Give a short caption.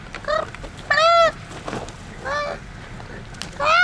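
Burned koala crying out in distress: about a dozen short, high, arching wails in a broken string.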